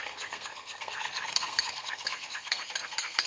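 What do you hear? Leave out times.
A fork beating an egg into a creamed butter-and-sugar mixture in a glass bowl: fast, even clicking and scraping against the glass.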